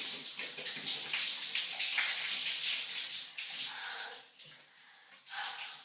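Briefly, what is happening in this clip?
Water poured from a cup over a person's head, splashing down onto a tiled shower floor.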